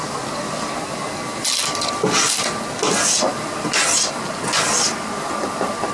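Cat's paw scraping and swiping at a paper sheet and wooden tabletop, about five quick scratchy strokes with a few light clicks, the covering motion of a cat trying to bury food it wants rid of.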